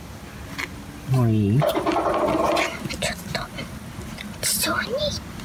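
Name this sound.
cicada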